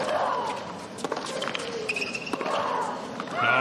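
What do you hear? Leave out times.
A doubles tennis rally: the ball is struck back and forth by racquets in a quick exchange of sharp hits, with short effort grunts from the players on their shots.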